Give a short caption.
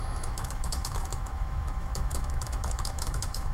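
Typing on a computer keyboard: a steady, irregular run of quick key clicks as a message is written out, over a faint low hum.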